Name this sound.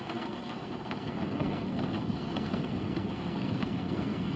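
rain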